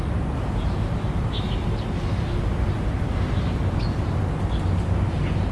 中琉紀念公園, Hualien City - in the Park
in the Park, Traffic Sound, Birds, Sound from the railway station
Zoom H2n MS+XY
Hualien City, Hualien County, Taiwan, August 2014